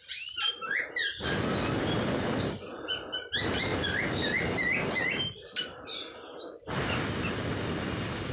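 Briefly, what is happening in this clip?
Canaries chirping.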